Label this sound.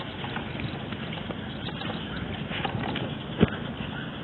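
fishing reel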